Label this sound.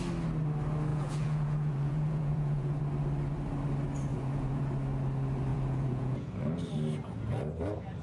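car engine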